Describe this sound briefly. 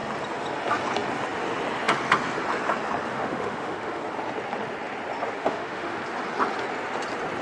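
Steady rushing outdoor background noise with a few faint knocks and clicks scattered through it.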